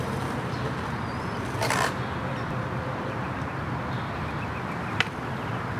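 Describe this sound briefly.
Steady outdoor street noise.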